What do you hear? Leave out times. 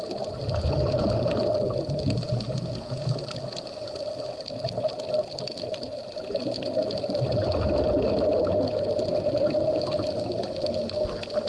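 Scuba diver's breathing through a regulator underwater.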